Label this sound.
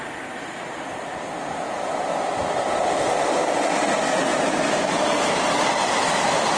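freight train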